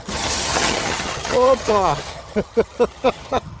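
Wind rushing over the microphone for about the first second and a half, then several short, gliding vocal exclamations.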